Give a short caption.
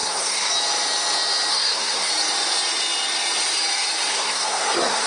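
Makita circular saw running and crosscutting a wooden board, a steady, noisy whine of the blade in the wood.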